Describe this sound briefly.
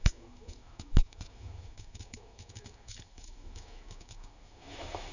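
Sharp plastic clicks of a laptop keyboard being taken apart, its keycaps and scissor-clip key mechanisms being handled and pried off.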